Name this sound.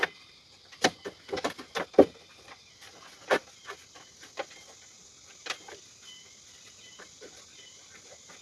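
knocks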